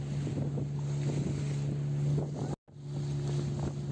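Engine of a small wooden motorboat running steadily at an even pitch, with water rushing along the hull and wind on the microphone. The sound drops out for a moment a little under three seconds in.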